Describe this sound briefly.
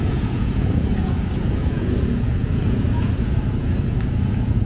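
Busy market street ambience: a steady low rumble of road traffic with crowd voices in the background.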